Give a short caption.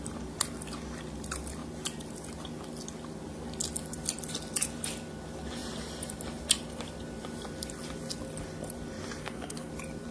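Close-up mouth sounds of a person eating street tacos: chewing.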